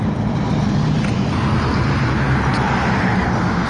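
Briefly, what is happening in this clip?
A steady low drone of heavy diesel engines under outdoor road traffic.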